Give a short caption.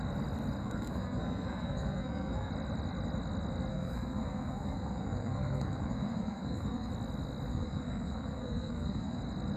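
Outdoor night ambience.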